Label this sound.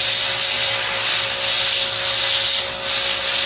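airbrush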